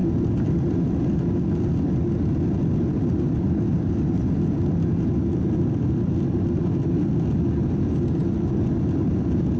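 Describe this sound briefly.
Cabin noise inside a Boeing 767-400 during takeoff and initial climb: the twin turbofan engines at takeoff thrust and the airflow make a steady, loud, low rumble that holds even through liftoff.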